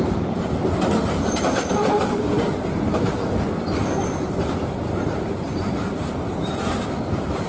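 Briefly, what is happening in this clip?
Loaded BCNA covered freight wagons rolling past at close range.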